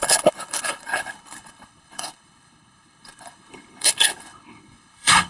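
Sparse, soft clicks and rustles of bell peppers being cut and pulled apart with a kitchen knife on a wooden cutting board. One sharp knock about five seconds in is the loudest sound.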